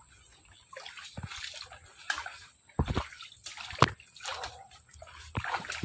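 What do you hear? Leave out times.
Footsteps wading through swamp mud and shallow water, splashing and sloshing at an uneven pace, with a few sharper splashes.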